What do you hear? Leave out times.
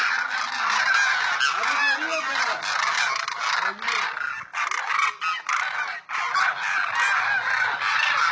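A large flock of demoiselle cranes calling together: a loud, dense, unbroken chorus of many overlapping calls.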